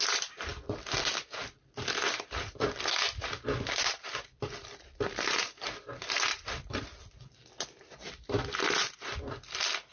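Hands kneading and squeezing green slime packed with small white beads, making bursts of squelching, crackling handling noise roughly once a second.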